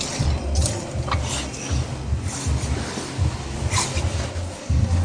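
Uneven low rumble inside a car cabin, with a few faint clicks.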